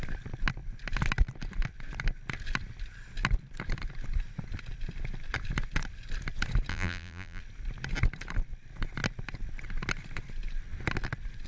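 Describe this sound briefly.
Mountain bike rattling and clattering as it rolls fast over a rocky dirt singletrack, with many irregular knocks from the frame and components and tyre noise on the dirt, over a steady low wind rumble on the microphone.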